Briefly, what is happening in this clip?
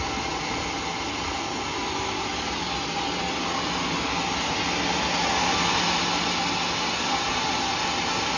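Homemade band sawmill running steadily as its blade saws lengthwise through a large log.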